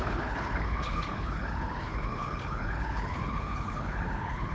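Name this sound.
siren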